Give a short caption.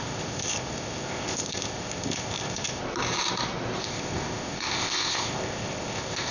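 Tiny knife peeling and slicing a shallot on a small wooden cutting board: irregular crisp snicks, scrapes and light taps of the blade through the skin and onto the board, coming in short clusters.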